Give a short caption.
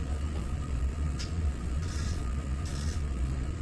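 Steady low hum and hiss of background room noise.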